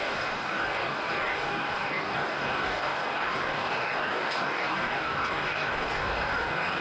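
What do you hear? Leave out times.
Airbus A350-900 jet engines (Rolls-Royce Trent XWB turbofans) running with a steady multi-tone whine over a broad rush on the takeoff roll.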